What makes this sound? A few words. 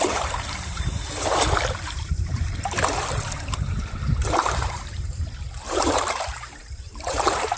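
water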